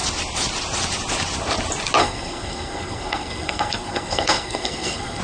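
Screwdriver working a screw on the metal cover plate of an unpowered vacuum motor under water: faint light ticking, then a handful of sharp separate metal clicks, the loudest a little past halfway.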